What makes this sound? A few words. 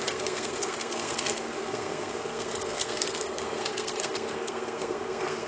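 frying food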